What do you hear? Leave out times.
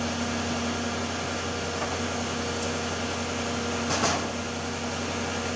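Large diesel truck engine idling steadily with a low drone.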